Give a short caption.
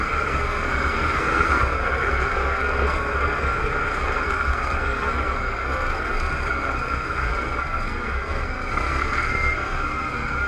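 ATV engine running steadily at a cruising pace while the quad rides a dirt trail, with low wind rumble on the microphone.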